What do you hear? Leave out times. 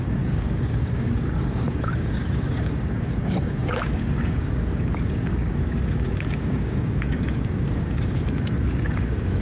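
Mute swans feeding at the water's surface: small splashes, drips and bill clicks as they dip their heads under.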